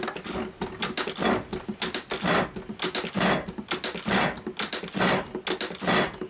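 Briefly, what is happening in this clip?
Metal shaper running, its tool taking a shallow cut along the chain-drilled edge of a plate held in the vise.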